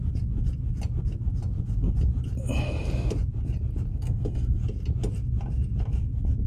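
Hands working the John Deere 3038E's three-point hitch control linkage and adjusting nut: scattered small metallic clicks and a short scraping rub about two and a half seconds in, over a low steady rumble. The linkage is stuck and will not move; the rod bends instead.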